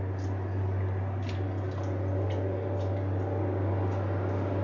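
Cooking pot simmering: scattered sharp pops and drips over a steady low hum.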